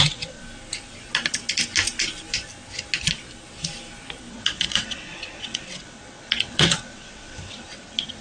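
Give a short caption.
Small precision screwdriver turning the tiny screws that hold a replacement circuit board onto a hard drive, with faint scattered clicks and scrapes of metal and of the board being handled.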